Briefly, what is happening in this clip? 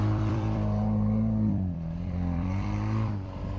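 Jeep Wrangler Rubicon's engine revving hard as it spins donuts in loose sand, its pitch dipping and climbing again several times as the driver works the throttle.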